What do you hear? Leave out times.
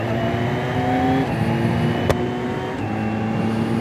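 Kawasaki Z H2 SE's supercharged inline-four engine pulling up through the gears.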